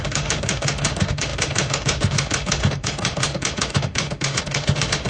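Smith-Corona Sterling manual portable typewriter being typed on: a quick, even run of key and typebar strikes, about seven clacks a second.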